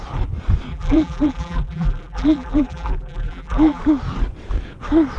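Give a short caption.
A runner's rhythmic breathing.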